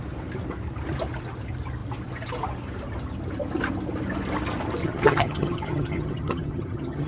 Villefranche-sur-Mer, France - Villefranche sea sounds
Sounds of the waves being broken up from within the rocky jetty. Mics were under some rocks and close to the water, so sounds from outside the jetty are reduced.
(Zoom H4n internal mics)